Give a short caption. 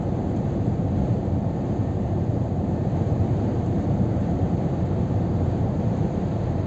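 Steady drone inside a Scania R500 truck cab at motorway cruising speed: engine hum mixed with tyre and road roar and wind, holding even throughout.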